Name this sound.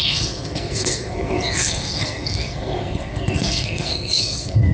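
bird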